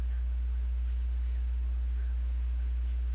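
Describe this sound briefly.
Steady low electrical hum with a faint hiss under it, the mains hum and noise of the recording microphone's line, unchanging throughout.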